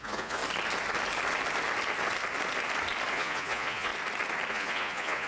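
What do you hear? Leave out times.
Audience applauding.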